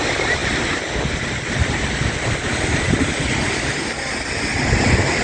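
Steady rush of sea water on a rocky shore, with wind buffeting the microphone in uneven low gusts.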